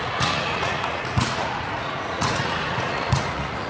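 Volleyballs being struck in a passing drill: four sharp smacks, about one a second, echoing in a large gym.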